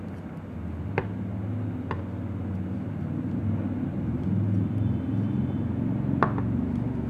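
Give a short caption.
Three sharp clicks of knitting needles knocking together while stitches are worked.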